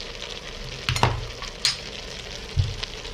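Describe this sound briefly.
Shredded carrots, onion and meat strips sizzling faintly in an Instant Pot's stainless steel inner pot, with a few knocks and a quick rattle of clicks as raw rice is added.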